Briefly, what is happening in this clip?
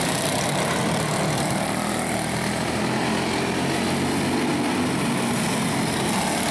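Several quarter midget race cars' small single-cylinder Briggs & Stratton Animal engines running hard as the cars lap a dirt oval, a steady mixed engine sound with no break.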